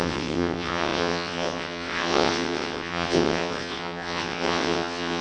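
Legs in chest waders wading through knee-deep water in a flooded mine tunnel, the water sloshing and splashing with each stride about once a second.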